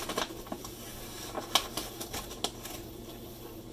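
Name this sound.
paper bag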